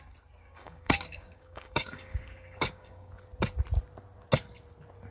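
A hand tool striking repeatedly at a working pace, about one sharp blow a second, some of them with a clink.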